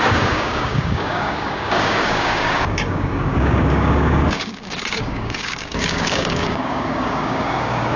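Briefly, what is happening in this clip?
Outdoor street noise.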